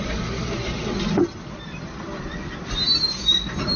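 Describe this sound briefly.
Spiced puffed rice poured from a stainless steel tin into a paper cone.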